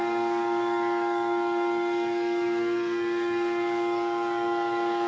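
Fidia GTF/R gantry milling machine with an M5E head roughing a cylinder: a loud whine held at one steady pitch, with many overtones above it.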